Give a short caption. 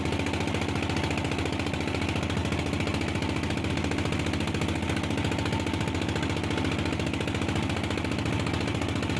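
Fishing boat's engine running steadily, a fast even thudding that does not change.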